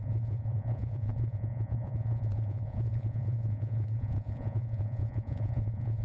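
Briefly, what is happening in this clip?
Steady, loud low rumble of a bicycle ride heard through a handlebar-mounted GoPro Hero 2 in its sealed housing: tyre-on-wet-pavement and handlebar vibration mixed with wind noise, without a break.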